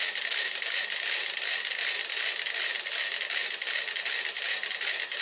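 Thirty-two mechanical metronomes on a shared swaying platform, ticking as a dense, rapid clatter of clicks. Most of them have pulled into step through the coupling of the moving platform, with a few still out of line.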